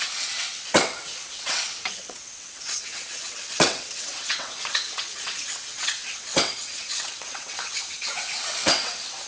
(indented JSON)
{
  "title": "Mapia- Amazonas, Brazilië - Mapia-Santo Daime-scraping of Banisteriopsis caapi",
  "date": "1996-07-07 09:17:00",
  "description": "Mapia- church of Santo Daime- preperations to make Ayahuasca drink. This is the sounds of the scraping of Banisteriopsis caapi, the DMT holding ingredient. The songs are called hinario's and are received from the plant spirits.",
  "latitude": "-8.46",
  "longitude": "-67.44",
  "altitude": "103",
  "timezone": "America/Manaus"
}